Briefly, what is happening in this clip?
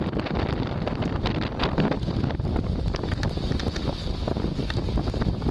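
Wind buffeting the microphone, crackling and gusting over the steady rush of a moving boat through the water.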